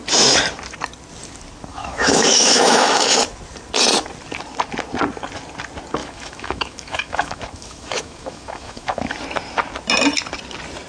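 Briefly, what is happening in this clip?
A person eating curry and rice close to the microphone: crunchy bites and chewing, with irregular louder bursts.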